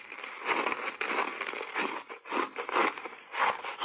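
Crunching of dry foam reshaped ice coated in matcha powder, bitten and chewed in a run of crisp crunches, about two a second.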